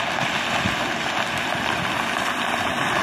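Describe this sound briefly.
Steady rain hiss with a pickup truck coming up the wet road.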